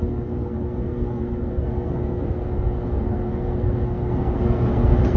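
Electric stand fan running with its speed set by a homemade TRIAC dimmer, the motor and blade air noise growing louder toward the end as the control knob is turned up.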